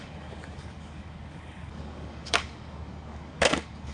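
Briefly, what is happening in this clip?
Skateboard rolling on concrete, a low rumble of wheels, with about a dozen sharp clacks of the board striking the ground at irregular intervals.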